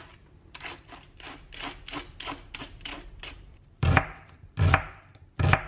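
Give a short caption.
Kitchen food-preparation handling: a long run of sharp clicks and knocks on the counter and chopping board, ending with a foil-lined fish bag crinkling as it is pulled open.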